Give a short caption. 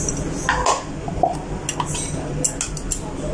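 Plastic kimchi jar being opened.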